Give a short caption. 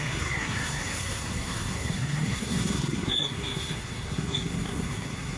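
Motor scooter riding through shallow floodwater: a steady rumble of engine, wind and splashing water.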